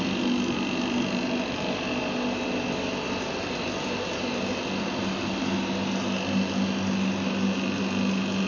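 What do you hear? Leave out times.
Electric damp-proof injection pump running steadily, a constant motor hum with a high whine, as it pumps damp-proofing fluid through hoses and probes into the brickwork.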